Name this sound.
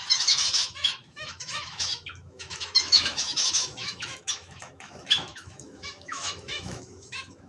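finch flock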